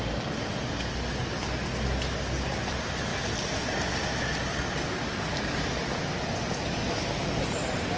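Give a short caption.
Busy city street.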